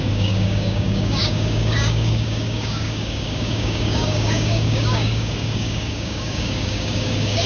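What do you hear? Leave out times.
Diesel engine of a Wright Gemini 2 double-decker bus, heard from inside the lower deck as a steady low drone.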